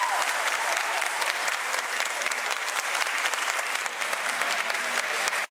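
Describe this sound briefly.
Audience applauding.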